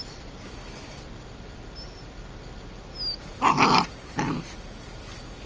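Sheepadoodle puppy barking twice in quick succession, about three and a half seconds in and again a second later.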